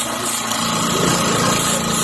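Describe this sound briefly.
Small airbrush air compressor running with a steady hum, under the soft hiss of the airbrush spraying paint.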